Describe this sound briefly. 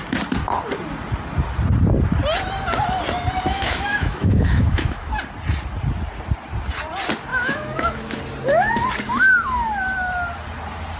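Young children's high-pitched voices, calls and squeals several times, with low knocks and scrapes in between.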